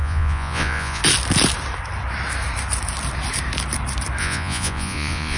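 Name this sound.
soil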